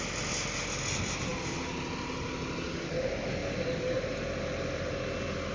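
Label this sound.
excavator engine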